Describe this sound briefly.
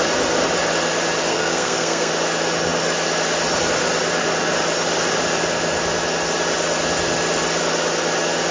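Pressure washer spraying water onto a truck's body: a loud, steady hiss of the jet with a faint steady hum underneath.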